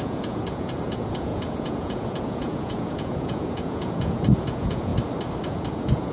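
Steady, evenly spaced high ticking, about five ticks a second, with one low thump about four and a half seconds in.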